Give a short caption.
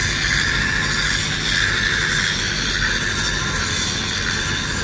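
Konstal 105Na tram rolling slowly on rails: a steady running rumble with a wavering high whine over it.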